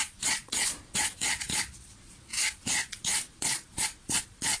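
Wire brush scrubbed back and forth over a chainsaw spark plug to clean it: quick rasping strokes, about three or four a second, with a short pause near the middle.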